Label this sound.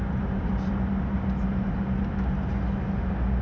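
aircraft cabin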